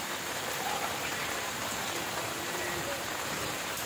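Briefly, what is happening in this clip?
Steady rain falling on and around a corrugated metal roof, an even hiss throughout, with a few brief low swells.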